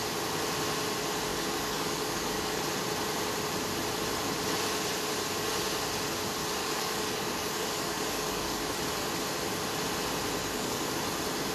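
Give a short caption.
Crushing and grinding machinery of an aluminium-plastic separating line running.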